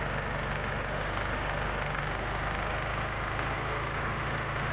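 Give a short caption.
Tractor diesel engine running steadily under way, heard close up from the driver's seat.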